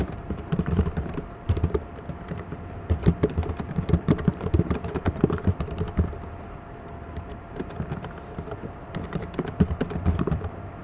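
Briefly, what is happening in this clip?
Typing on a computer keyboard: irregular runs of keystrokes with short pauses between words and phrases.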